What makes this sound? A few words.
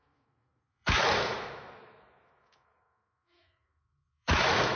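handgun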